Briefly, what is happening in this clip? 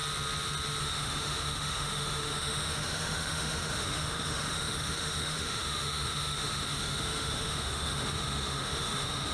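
Quadcopter motors and propellers whining steadily, heard up close through the camera mounted on the drone.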